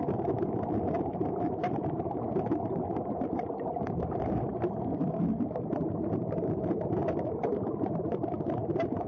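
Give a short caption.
Continuous underwater gurgling and rushing of air bubbles streaming out of the open-bottomed air helmets of sea walkers, heard through an underwater camera, with a steady drone running underneath.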